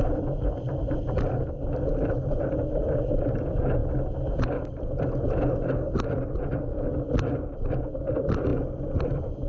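Wind buffeting the microphone of a camera mounted on a windsurf mast, over the rush of a windsurfer planing fast through choppy water. Short sharp knocks recur throughout.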